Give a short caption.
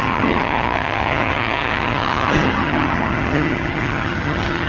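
Street traffic.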